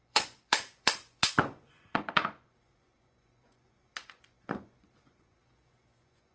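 Pliers working an old pin lift at a women's shoe heel tip, giving sharp clacks: four evenly spaced strikes, a quick cluster of smaller ones, then two more about a second and a half later.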